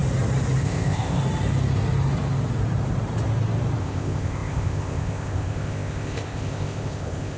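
Motorcade vehicles passing slowly along the street, a police motorcycle and then SUVs, their engines and tyres making a steady low hum.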